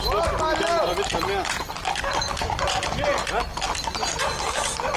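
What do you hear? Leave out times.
Hooves of a group of walking horses clip-clopping on a paved road, the irregular hoofbeats growing denser and louder.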